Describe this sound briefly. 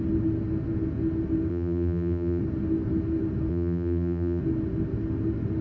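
Airliner cabin noise during taxi: a steady rumble of the jet engines at low thrust and the cabin air, with one constant hum-like tone. It holds an even level with no spool-up.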